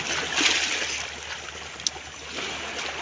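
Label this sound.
surf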